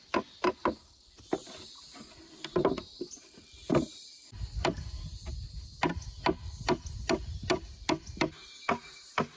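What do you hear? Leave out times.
Nails being driven into a wooden box of thin boards with the back of a heavy machete used as a hammer.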